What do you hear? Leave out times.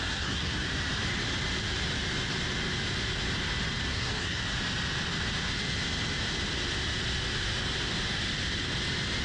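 A 3-inch cinewhoop FPV drone's motors and ducted propellers whining at a fairly steady, high pitch that wavers slightly, over a steady rushing noise.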